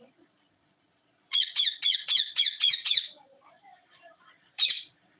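Rose-ringed parakeet squawking: a rapid run of about ten harsh, high shrieks at about five a second, then one more shriek about a second and a half later.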